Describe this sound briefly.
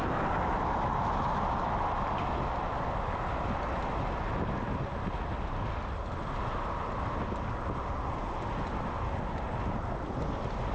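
Wind buffeting the microphone while riding a bicycle along a road: a loud, steady rush of noise.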